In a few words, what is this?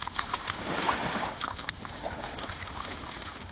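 sea waves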